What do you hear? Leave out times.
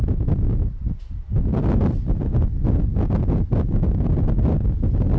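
Steady rumbling, rustling noise on the microphone, heavy in the low range.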